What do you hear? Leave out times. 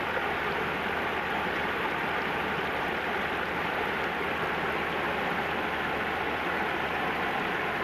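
River water pouring steadily over a low concrete weir and rushing through shallow rapids, an unbroken even rush with a steady low rumble underneath.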